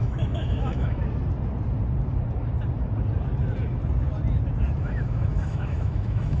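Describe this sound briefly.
Football players shouting to each other during play.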